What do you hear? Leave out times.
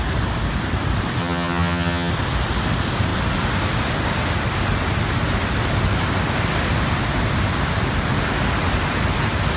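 Waterfall swollen by heavy rain, a high volume of floodwater pouring over the crest and churning below in a steady, unbroken rush.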